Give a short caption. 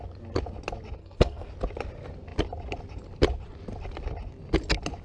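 Climber's hands, boots and harness gear knocking and scraping against the bark of a dead tree trunk as he climbs, with metal gear clinking.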